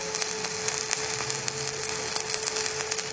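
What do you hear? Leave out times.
Stick (SMAW) welding arc crackling steadily as the electrode runs an uphill pass on a vertical (3G) open-root joint. A faint steady hum runs beneath the crackle.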